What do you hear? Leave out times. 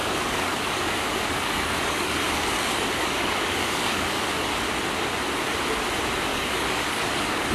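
Two-stream waterfall pouring over a lava ledge and splashing into its plunge pool: a steady, unbroken rush of falling water.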